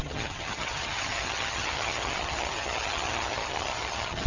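Traditional temple fireworks finale barrage (koottu): chained firecrackers going off so fast they merge into one loud, steady roar, with a heavier boom near the end.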